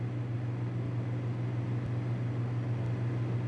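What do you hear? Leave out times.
A steady low hum with a fainter hiss above it, slowly growing louder over the whole stretch.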